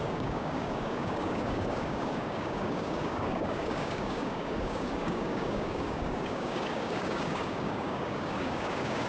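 Steady rush of whitewater from a river rapid.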